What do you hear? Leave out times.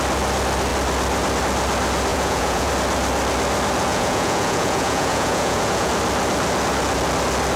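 Loud, steady din of a ship's engine room with its machinery running, over a constant low hum.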